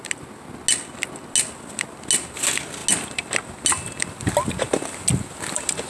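Footsteps on pavement while walking: a string of sharp, irregular clicks, roughly two a second, some with a light metallic ring.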